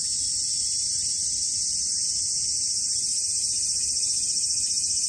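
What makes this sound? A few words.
insects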